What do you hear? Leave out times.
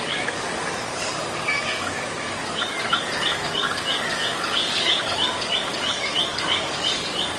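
Outdoor bird sounds.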